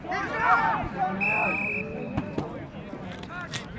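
Voices of players and spectators shouting, with a referee's whistle giving one short, steady blast about one and a half seconds in.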